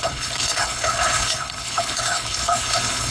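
Minced garlic sizzling in hot oil in a wok, stirred with a metal spatula that scrapes and clicks against the pan at irregular moments. The garlic is being fried until light brown.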